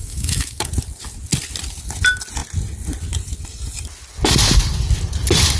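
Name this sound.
impacts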